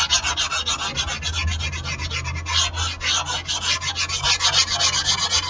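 Sandpaper rubbed by hand over a foam RC airplane wing in quick back-and-forth strokes, several a second, smoothing out the rough gatored foam left by steaming out a dent.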